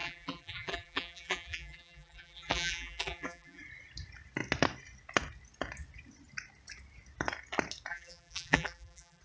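Cat chewing and lapping food, with irregular wet clicks and smacks a few times a second.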